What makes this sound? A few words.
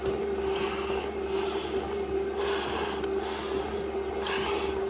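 breathing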